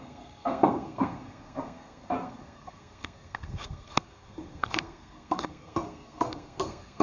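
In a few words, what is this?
footsteps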